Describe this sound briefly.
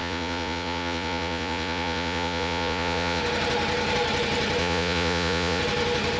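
Can-Am Defender HD10's Rotax V-twin engine idling steadily, run on a cool day to warm up and thin the oil before it is drained.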